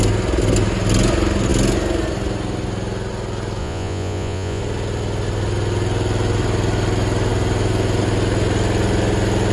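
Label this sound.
generator engine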